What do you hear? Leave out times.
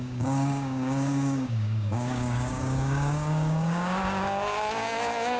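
Hillclimb race cars at full throttle passing one after another, each engine's pitch climbing and dropping back with every gear change.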